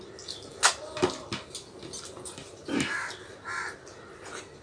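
Sharp mouth clicks and smacks from eating rice and curry by hand, the loudest about a second in, then a bird calling twice near the end.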